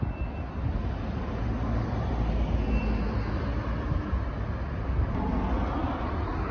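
City street ambience: a steady rumble of road traffic, swelling slightly in the middle.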